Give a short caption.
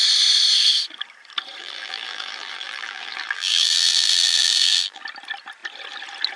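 Scuba diver breathing through an open-circuit regulator, heard underwater.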